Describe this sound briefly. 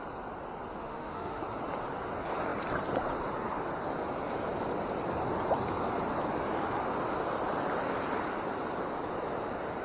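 Surf washing in over a sandy, rocky shore, swelling and easing as the waves come in.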